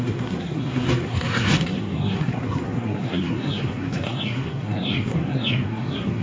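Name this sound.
bird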